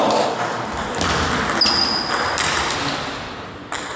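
Plastic table tennis balls tapping on tables and the floor in a large hall: a handful of separate sharp clicks, with a brief high squeak about two seconds in.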